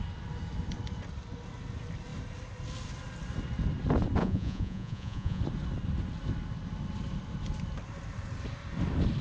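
Wind buffeting the microphone of a camera on an electric bike being ridden, a steady low rumble that swells in two stronger gusts, about three and a half seconds in and near the end, over a faint steady whine.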